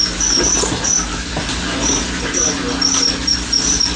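Crickets chirping: short, high chirps repeating a few times a second at uneven intervals, over a steady low hum.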